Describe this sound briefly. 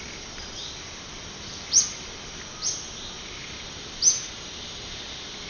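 Outdoor woodland ambience: a steady high-pitched insect drone.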